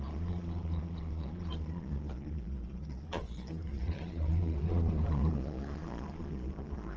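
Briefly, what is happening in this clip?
Sailboat's inboard engine running steadily under way, with cooling water splashing from the wet exhaust outlet at the stern.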